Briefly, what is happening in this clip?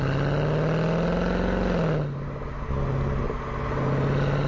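2014 Mercedes C63 AMG's 6.2-litre V8 through an exhaust with the secondary cats and resonators deleted, pulling hard with its pitch climbing, cut short by several brief dips as the throttle lifts or a gear changes. Later it settles to a steady drone.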